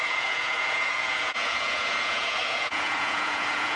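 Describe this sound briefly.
Handheld hair dryer running steadily, a rush of air with a steady high whine over it, broken by a few very brief dips.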